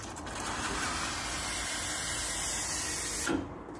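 Steam hissing from the steam wand of a Nuova Simonelli Appia 2 espresso machine as its steam lever is opened, building up over the first second. It is shut off with a click about three and a half seconds in.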